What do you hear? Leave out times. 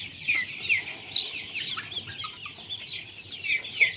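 A flock of young desi chickens cheeping continuously: many overlapping short, high, falling chirps.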